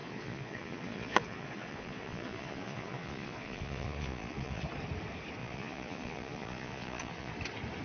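River water flowing steadily, with one sharp click about one and a half seconds in and a low rumble joining from about four seconds in.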